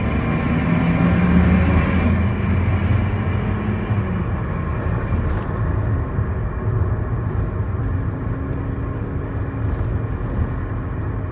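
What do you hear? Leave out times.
First-generation Lexus IS300's 3.0-litre straight-six, running through a Flowmaster resonator and the stock muffler, driving on surface streets. It pulls with engine pitch rising.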